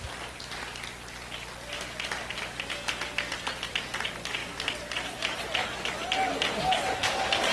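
A congregation clapping, faint at first and growing louder and denser from about two seconds in, with faint voices in the hall near the end.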